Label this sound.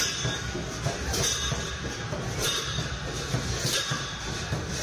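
cymbals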